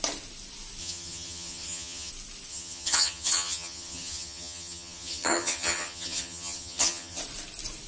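A steel spoon stirring and scraping peas, carrots, peanuts, cashews and coconut pieces as they sauté in oil in a kadai, over a soft sizzle. Every second or two the spoon knocks sharply against the pan.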